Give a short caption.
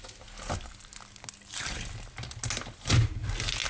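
Hands squishing, poking and folding a thick pearl slime: an irregular run of sticky crackles and air-pocket pops, with a few longer squelches where it is pressed or pulled.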